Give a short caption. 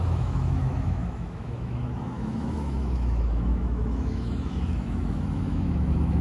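Sports cars accelerating hard past, a Porsche 911 among them, engines revving up in repeated rising sweeps through their gear changes; several such passes follow one another.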